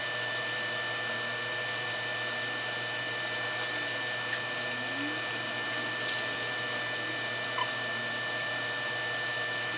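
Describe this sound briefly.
A steady hum made of several held tones.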